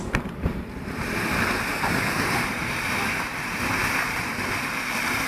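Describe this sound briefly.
Chevrolet Tahoe's engine running under load as its wheels spin in snow and mud, with a heavy, gusty wind rumble on the microphone.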